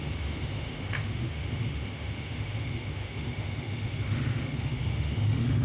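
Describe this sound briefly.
Steady, high-pitched chirring of night insects, with a low rumble underneath and a faint click or two.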